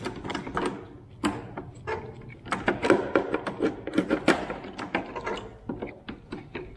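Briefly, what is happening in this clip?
Pliers working a metal safety clip off a racing kart's brake master cylinder linkage: a string of irregular small metal clicks and clinks.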